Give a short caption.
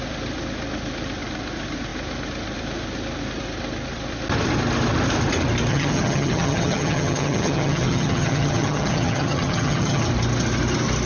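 Engine driving a tube-well boring rig, running steadily at a constant speed.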